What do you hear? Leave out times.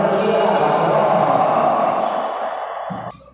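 Basketball game in a gym: players' voices calling out over the ball bouncing on the court.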